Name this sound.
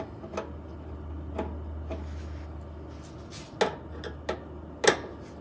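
screwdriver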